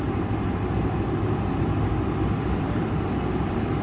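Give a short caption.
Cabin noise inside a taxiing Boeing 747-400: a steady low rumble from its GE CF6 engines at taxi power and the rolling airframe.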